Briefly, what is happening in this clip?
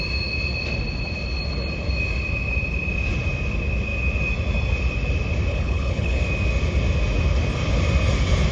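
Freight train cars rolling across an elevated railway bridge: a steady low rumble of wheels on rail.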